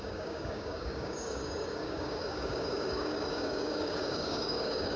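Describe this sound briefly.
Melbourne E-class articulated tram arriving at a stop and rolling past close by, growing louder as it nears.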